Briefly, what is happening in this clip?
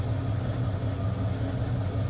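1969 Chevrolet Chevelle SS 396's big-block V8 idling steadily, with a low, even pulse.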